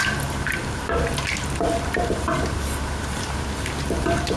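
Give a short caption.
A ladle stirring beaten rice flakes in coconut milk in a metal pan: irregular clinks and scrapes of the ladle against the pan with liquid sloshing, over a low steady hum.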